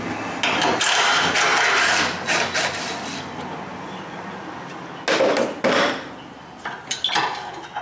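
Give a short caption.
Cordless ratchet and socket working a bracket bolt, running in short bursts of noisy clatter, with sharp clicks and knocks of metal tools and plastic between them.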